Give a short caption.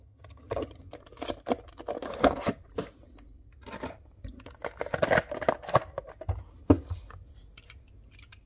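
A small cardboard box for a diecast model car being opened and handled by hand.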